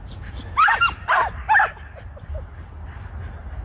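A dog barking, three sharp barks in quick succession about a second in, roughly half a second apart.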